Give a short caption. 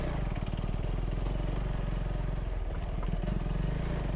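KTM 390 Adventure's single-cylinder engine running under way, its note rising and falling with the throttle.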